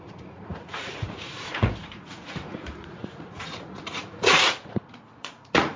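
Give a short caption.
Irregular bursts of rustling and scraping with a few sharp knocks, from masking kitchen cabinets with plastic sheeting and tape.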